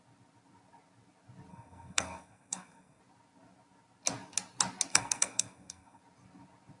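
Light clicks against near silence: two single clicks, then a quick run of about eight over a second and a half.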